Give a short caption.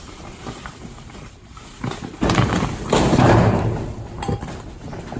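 Large clear plastic bag rustling and crinkling as it is handled and rummaged through.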